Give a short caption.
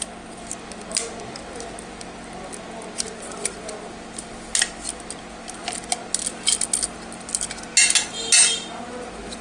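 Small plastic clicks and taps as a phone's plastic housing is prised apart by hand and its circuit board handled.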